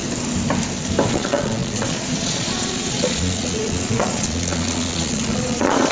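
Marinated chicken pieces frying in a little olive oil in a pan kept on low heat, sizzling steadily. A few light clicks and taps come through, near the start and again about five and a half seconds in.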